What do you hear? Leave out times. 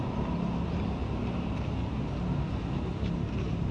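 Steady outdoor background rumble with a low hum.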